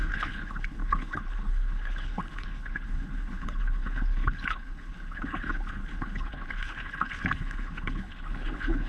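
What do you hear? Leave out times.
Choppy river water slapping and gurgling against a kayak's bow as it moves, with irregular splashes of water and paddle strokes.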